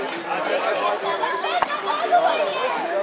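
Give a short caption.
Several people talking and calling out at once, with a few sharp slaps of a volleyball being hit.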